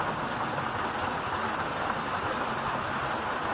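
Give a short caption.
Small mountain waterfall splashing steadily: a dense, unbroken rush of falling water.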